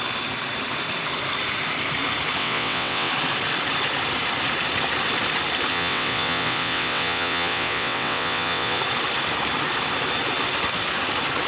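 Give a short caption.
Steady rushing noise with a thin high whine over it, unchanging throughout.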